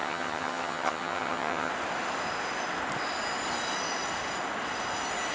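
South West Trains diesel multiple unit running slowly over junction pointwork: a steady engine and rail noise, with a high whine coming in about three seconds in and a single sharp click about a second in.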